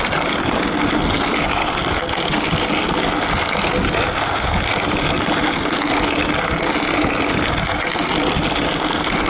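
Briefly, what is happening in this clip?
Bicycle tyres rolling over a loose gravel trail: a steady, dense crackle and crunch of small stones, with a faint low hum underneath.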